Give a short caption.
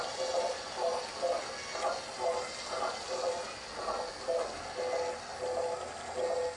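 Sampled steam-engine sound from a Quantum Titan model-railroad sound decoder, played through small onboard speakers.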